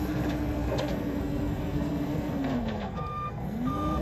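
Deutz diesel engine of a Genie GTH-5519 telehandler running steadily, its revs dropping about three seconds in and picking back up. The machine's reversing alarm gives two beeps near the end.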